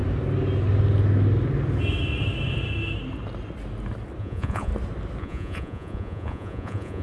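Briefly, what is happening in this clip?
Fingers mixing rice and chicken curry on a steel plate.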